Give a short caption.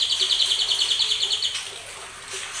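Juvenile white-rumped shamas (murai batu) calling: short high rapid rattling trills.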